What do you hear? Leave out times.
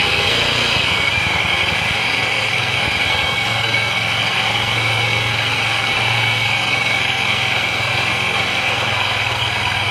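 Kawasaki scooter engine idling steadily with its belt-drive cover and variator removed, so the crankshaft and starter clutch (bendix) gear run exposed.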